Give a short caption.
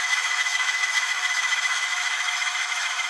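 An ESU LokSound 5 Micro sound decoder playing an ALCO 6-539T turbocharged diesel engine sound through a tiny 8x12 mm sugar cube speaker in an N scale RS-1 model locomotive. It runs steadily, thin and without any bass.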